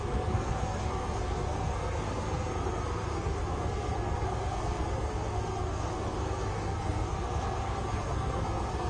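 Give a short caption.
Engine of a vintage Ruston Bucyrus cable-operated excavator running steadily.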